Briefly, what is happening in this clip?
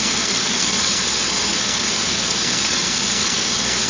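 VMek Element optical color sorter running soybeans: a steady, loud machine noise, a low hum under a strong hiss that does not change.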